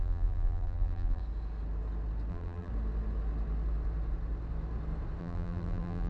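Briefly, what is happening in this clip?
New Holland backhoe loader's diesel engine running steadily under work, heard from inside the cab as a loud, continuous low rumble, with a few faint sharp ticks here and there.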